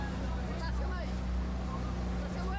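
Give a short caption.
Engine of a motorized outrigger boat running steadily under way, a constant low drone.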